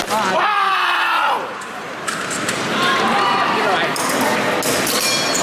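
A few sharp clashes as the fencers' sabre blades meet and a lunging foot lands on the strip, then a loud shout from a fencer just after the touch. More voices follow, with scattered light clicks.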